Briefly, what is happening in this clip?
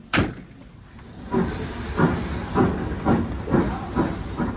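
Steam locomotive working a train.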